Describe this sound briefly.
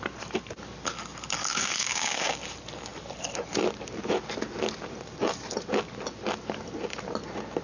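Close-up biting and chewing of Portuguese-style egg tarts: the flaky puff-pastry shell crackles and crunches between wet mouth sounds.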